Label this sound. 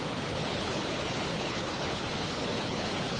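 waterfall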